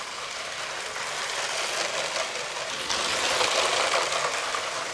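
Battery-powered LEGO City passenger train (set 60197) running along plastic track: a faint whirring rattle that grows louder as the train passes about three seconds in, then eases off.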